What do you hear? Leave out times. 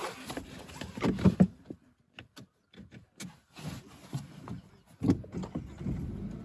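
Handling noise inside a parked car: a phone camera being moved about, giving a run of sharp clicks and knocks with rubbing and rustling between them, starting after a moment of near silence.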